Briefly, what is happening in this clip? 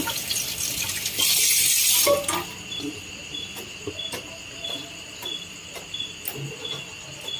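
Tap water running into a stainless steel kitchen sink while a baby bottle is rinsed.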